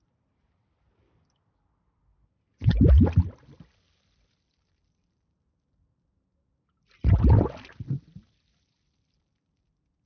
Air bubbles underwater, recorded from surface, gurgle, released from a hollow pot
Some small device with hollow space, put underwater and releasing the air. Bubbles recorded from above the water. Close. Gurgle.